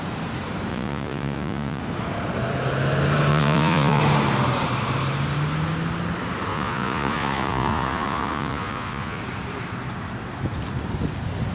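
Road traffic: a car passes close by, loudest about three and a half seconds in, with a low engine hum that rises slightly in pitch, and another car passes a few seconds later.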